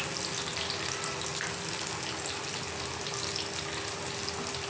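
Besan-and-yogurt-marinated chicken pieces deep-frying in hot oil in a large kadhai: a steady bubbling sizzle with many small crackles.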